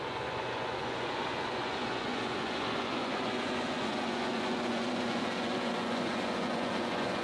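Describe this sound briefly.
Two turbine helicopters, a Sikorsky S-61 and a Sikorsky S-76, flying past with a steady drone of rotors and engines.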